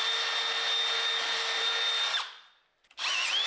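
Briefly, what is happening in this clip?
Cordless drill running a twist bit through a welded steel bracket to clean out a hole distorted by welding.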